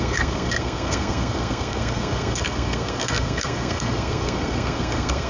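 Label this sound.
scope rings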